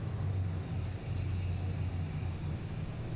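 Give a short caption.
A vehicle engine running steadily.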